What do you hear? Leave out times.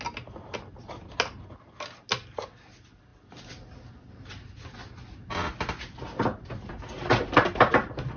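Scattered clicks, taps and light scraping of hands handling circuit boards and their connectors in a small ISA backplane.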